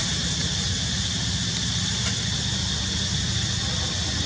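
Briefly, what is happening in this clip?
Steady outdoor background hiss, a constant high drone over a low rumble.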